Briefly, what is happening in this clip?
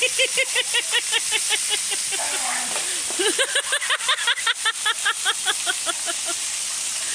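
Splash-pad water jets spraying with a steady hiss, while people laugh in three long, rapidly pulsing bursts.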